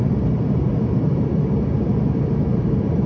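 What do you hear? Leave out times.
Cabin noise inside an Embraer ERJ-145 regional jet climbing out after takeoff: a steady drone of its rear-mounted Rolls-Royce AE 3007 turbofans and rushing air, with a few faint steady whining tones above it.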